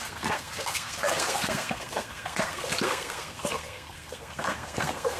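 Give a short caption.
Pool water splashing and sloshing as a Labrador swims and paddles after a ball.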